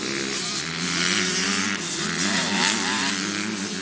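85cc two-stroke motocross bike engine revving hard, its pitch climbing and dropping several times as the rider works the throttle.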